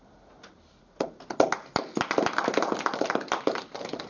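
A small group of people applauding with a run of quick hand claps, starting about a second in and lasting about three seconds before dying away.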